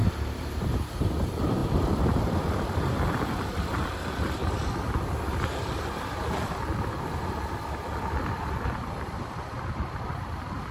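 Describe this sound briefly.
Steady vehicle and road noise.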